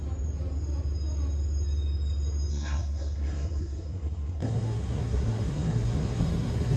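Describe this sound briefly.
A Metro-North push-pull train of coaches with a P32AC-DM diesel locomotive at the rear rolls past at close range. It makes a steady, loud rumble of wheels and running gear over the rails.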